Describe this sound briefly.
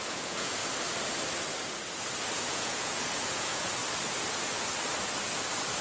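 Steady rushing of river water and waterfalls.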